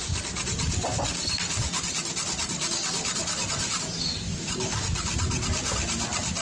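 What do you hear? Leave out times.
Fresh turmeric root being rubbed on a flat metal hand grater: a continuous run of quick rasping strokes.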